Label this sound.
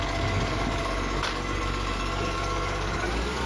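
garbage truck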